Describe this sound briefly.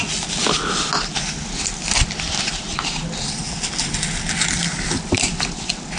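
Carving knife cutting into basswood: a run of short, irregular slicing clicks as the blade works into the wood.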